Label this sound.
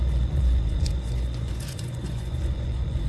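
hum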